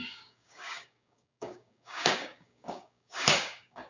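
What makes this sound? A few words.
leather burnishing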